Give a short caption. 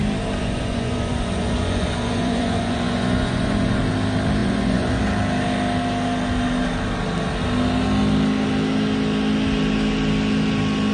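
Boat's outboard motor running steadily under way, its pitch shifting slightly up and down a few times.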